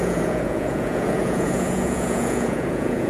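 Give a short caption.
Motorcycle running steadily while being ridden through road traffic, with the noise of other vehicles around it.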